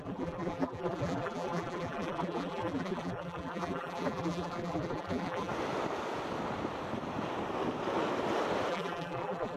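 Sea surf washing against a rocky shore and wind buffeting the microphone, a steady rushing noise that swells a little near the end.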